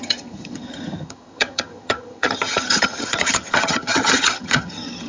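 Metal parts of a Dickinson Commando 12-gauge shotgun clicking and scraping as the bolt and barrel are slid back into the receiver during reassembly: a few light clicks about one and a half seconds in, then a busy run of sharp clicks and rattles.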